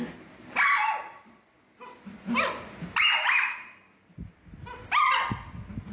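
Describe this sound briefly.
Toy poodle giving about half a dozen short, sharp barks, each dropping in pitch, demand-barking at being refused a toy.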